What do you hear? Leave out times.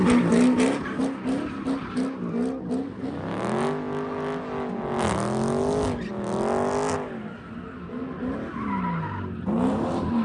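Cars doing burnouts and donuts: engines revving hard over squealing, spinning tyres. The engine note climbs and falls again and again.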